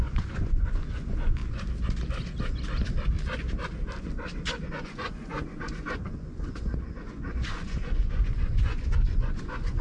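A dog panting quickly and rhythmically, over a low rumble.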